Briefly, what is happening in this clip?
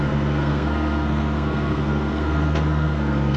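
Cummins M11 diesel of an ERF EC11 lorry running at low revs, heard inside the cab.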